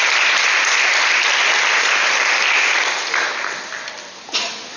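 Audience applauding, dying away between about two and a half and four seconds in, with a single sharp knock near the end.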